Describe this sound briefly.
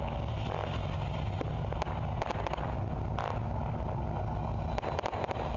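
Fireworks display at its height: a dense barrage of bangs and crackles merging into a continuous low rumble.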